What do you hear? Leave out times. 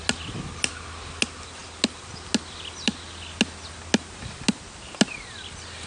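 A hatchet knocking a wooden stake into the ground.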